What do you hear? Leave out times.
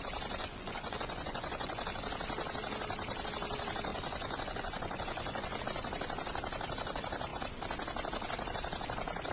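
A bush-cricket (grasshopper) singing.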